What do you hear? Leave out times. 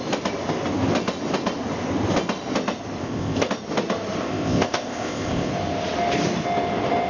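Japanese level-crossing alarm ringing in an even, repeating kan-kan tone while the crossing lights flash, over the rumble and wheel clatter of Kintetsu commuter trains passing.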